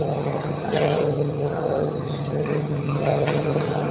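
A person chewing a mouthful of pasta, with faint mouth sounds and a soft click about a second in.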